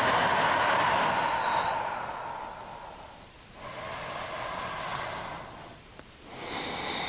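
A woman's slow, quiet breathing: a long breath out in the first few seconds, then two softer breaths, one after the other, timed to a slow arch-and-curl movement.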